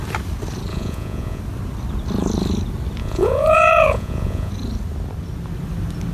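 Black Persian cat purring steadily in a low rumble while being petted, letting out one rising-then-falling meow about halfway through.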